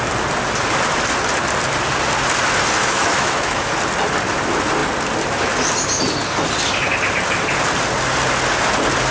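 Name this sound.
rain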